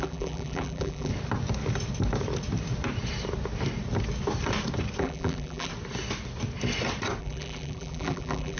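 A Phillips screwdriver turning a terminal screw down in a Neutrik powerCON connector: faint, irregular small clicks and scrapes as the tip works in the screw head and the plastic housing shifts in the hand.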